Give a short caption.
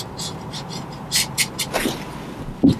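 Watercolour brush handling at a painting desk: faint brushing on paper and scattered light clicks.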